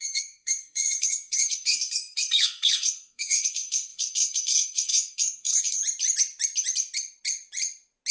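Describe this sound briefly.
A flock of parrots chirping and chattering in rapid, high calls almost without pause, with a few brief lulls.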